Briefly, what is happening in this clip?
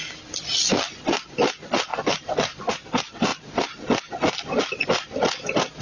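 Close-up chewing of a mouthful of dry mixed seeds with the lips closed.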